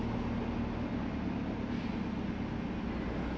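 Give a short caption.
Diesel engine of construction machinery running steadily at idle, with a shovel now and then scraping and tossing sand and gravel.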